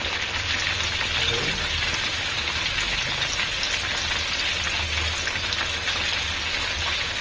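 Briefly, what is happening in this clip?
Chicken pieces deep-frying in a wok of hot oil: a steady sizzle with fine, scattered popping crackles.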